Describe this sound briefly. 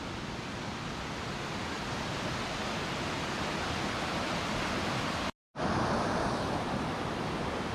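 Steady rush of a rocky river running over small cascades, an even hiss.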